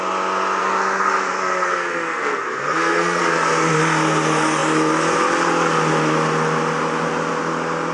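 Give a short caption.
Fiat 125p rally car's engine revving hard under load, its pitch dropping sharply several times as it shifts gear or lifts off for corners.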